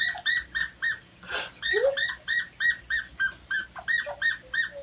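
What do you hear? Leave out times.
Rubber squeaky dog toy squeezed over and over.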